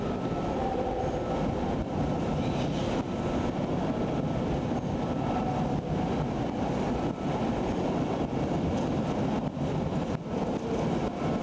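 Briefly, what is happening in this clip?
InterCity 225 train of Mark 4 coaches, worked by a Class 91 electric locomotive, pulling out at low speed, its coaches rolling past with a steady loud rumble of wheels on rail.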